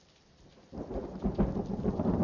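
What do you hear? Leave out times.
Thunderstorm: steady rain.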